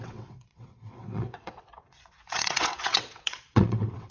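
Hard plastic clicks and knocks from handling a plastic toy doll playset and its small compartments, then a rustle of plastic packaging and a single sharp thud a little before the end.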